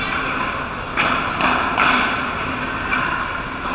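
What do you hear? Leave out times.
Padel rally: irregular, sharp knocks of the ball struck by paddles and bouncing off the court and glass walls, echoing in a large indoor hall, with voices in the background.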